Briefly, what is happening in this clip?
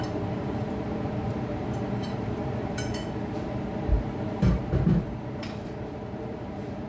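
Plates and cooking utensils clinking and knocking on the stove and counter several times.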